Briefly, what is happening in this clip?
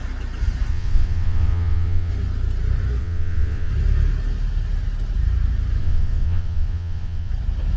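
A motor vehicle driving.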